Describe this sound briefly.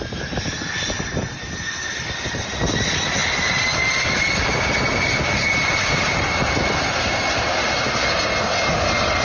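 Jet aircraft engines whining.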